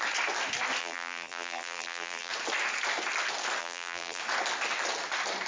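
Small audience applauding: dense, steady clapping from many hands.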